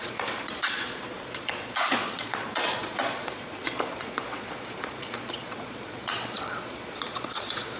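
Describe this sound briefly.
Close-up chewing of a mouthful of lo mein noodles.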